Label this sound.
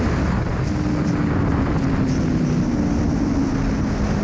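motorcycle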